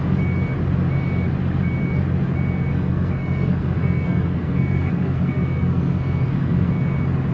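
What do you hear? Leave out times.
A warning beeper like a reversing alarm, sounding a long series of short, evenly spaced high beeps, over a steady low machinery drone.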